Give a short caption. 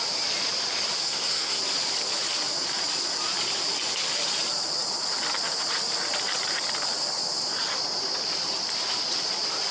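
Steady high-pitched drone of insects calling in chorus over a constant background hiss.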